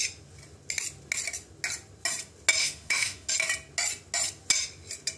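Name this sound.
spoon scraping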